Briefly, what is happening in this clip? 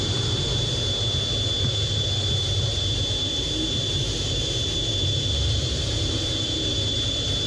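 F/A-18 jet engines heard from inside the cockpit: a steady rumble with a constant high whine over it.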